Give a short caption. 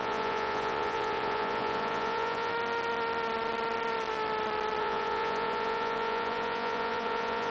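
Mini quadcopter's Suppo brushless motors and propellers whining in flight, a steady high hum whose pitch shifts a little with throttle, over a steady hiss.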